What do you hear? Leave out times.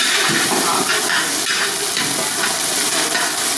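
Long metal spatula scraping and clacking against a large metal kadai in irregular strokes while egg, prawns and green chillies sizzle in hot oil.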